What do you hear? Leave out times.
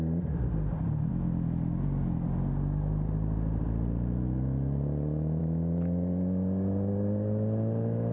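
Sport motorcycle's engine heard from the rider's seat, pulling away and accelerating.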